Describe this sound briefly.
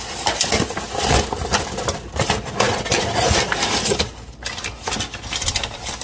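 Kitchen handling noise: rustling and crinkling of a paper flour bag and a clear plastic freezer bag, with irregular clicks and taps as flour is measured out with a cup and the bag is pulled open.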